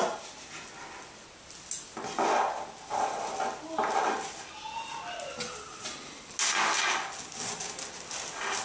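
Fabric strips rustling and swishing as they are folded and pulled through onto a taut string, in irregular bursts of handling noise. A sharper, louder burst comes about six and a half seconds in.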